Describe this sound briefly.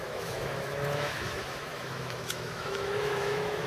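Small convertible roadster's engine revving up and down as it is driven hard through an autocross cone course, with tyres squealing in the turns.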